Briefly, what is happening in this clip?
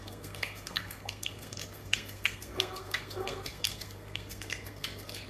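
French Bulldog puppy eating soft wet food from a metal bowl: rapid, irregular wet smacking and clicking from her mouth as she laps and chews.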